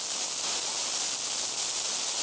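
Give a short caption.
A loud, steady hiss, even and unbroken throughout, strongest in the upper range.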